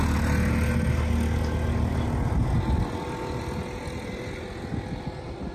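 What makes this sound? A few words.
car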